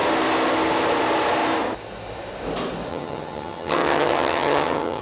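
A machine motor with a loud hiss switching on in two bursts of about two seconds each, one at the start and one about three and a half seconds in, with a lower hum between them.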